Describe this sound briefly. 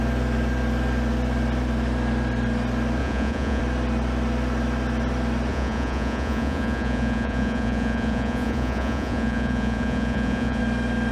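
Kubota BX23s compact tractor's three-cylinder diesel running steadily at about 2500 rpm while the front loader's hydraulics lift and tilt a pallet-fork load.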